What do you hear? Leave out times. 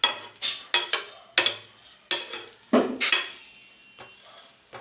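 Perforated steel spatula scraping and tapping on a non-stick frying pan in repeated, irregular strokes as a lentil-batter roti is pressed and turned, over a light sizzle of the roti frying in oil.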